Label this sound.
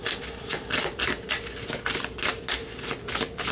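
playing cards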